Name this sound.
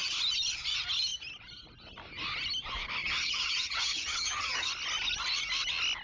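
parrot flock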